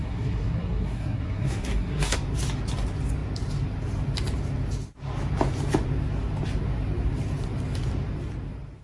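Rustling and light clicks from gloved hands handling a small action camera and accessories in plastic bags, over a steady low background hum. The sound fades out near the end.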